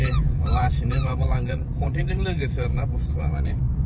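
Steady low road-and-engine rumble inside a moving car's cabin, with a voice making short, high, wordless pitched sounds over it.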